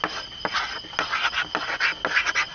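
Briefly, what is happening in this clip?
Chalk tapping and scratching on a hard surface.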